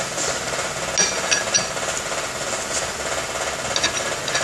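Stainless steel pump cylinder clinking against the metal pump housing as it is handled and set in place. One sharp, ringing metallic clink comes about half a second in, followed quickly by two lighter ones, and a few faint taps come near the end.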